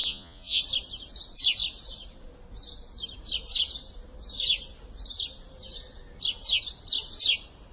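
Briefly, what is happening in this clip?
House sparrow chirping.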